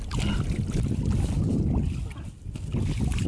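Wind buffeting the microphone: a loud, irregular low rumble that eases briefly about two seconds in.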